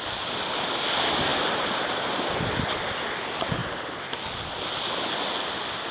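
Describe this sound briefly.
Small waves washing up on a sandy beach, swelling and easing, with wind on the microphone.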